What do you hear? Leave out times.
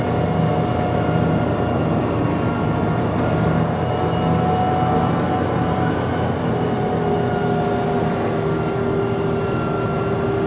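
Steady drone of a moving city bus heard from inside the passenger cabin: a low rumble with faint whining tones that slowly shift in pitch as it drives.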